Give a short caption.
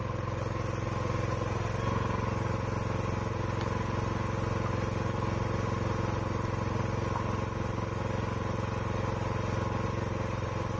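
Small gasoline engine running steadily, driving the hydraulic pump of a dual-cylinder log splitter.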